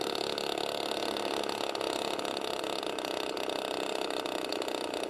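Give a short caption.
Twin DLE-20 two-stroke gasoline engines of an RC P-38 Lightning model running steadily at idle on the ground. One of the mufflers is loose on a stripped mounting bolt.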